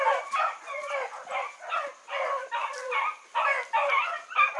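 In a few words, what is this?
dog pack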